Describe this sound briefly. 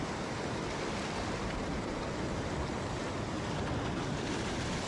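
Rough sea surf breaking and washing over rocks, with wind on the microphone. It swells a little late on.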